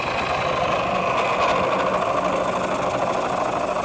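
Wood lathe running while a bowl gouge rough-turns a spinning green birch bowl blank: a steady rushing of the cut and shavings over the lathe motor's hum.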